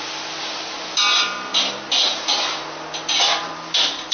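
Kitchenware clinking and knocking: about seven sharp, short clinks after roughly a second of quiet, some with a brief ring.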